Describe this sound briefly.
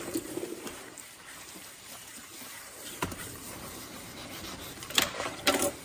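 Sponge in a rubber-gloved hand scrubbing a wet white cast-iron kitchen sink: faint rubbing.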